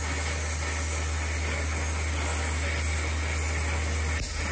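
Oxy-acetylene torch flame hissing steadily as it heats a stuck suspension link nut to free it. A single sharp click comes near the end.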